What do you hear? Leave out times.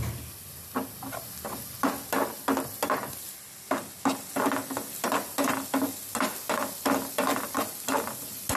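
Chopped onions sizzling steadily in hot oil in a pan.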